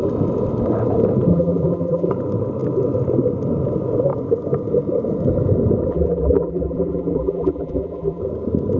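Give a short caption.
Underwater ambience: a dense, steady low rumble and gurgle of water and rising air bubbles, muffled as heard underwater, with a faint steady hum in the background.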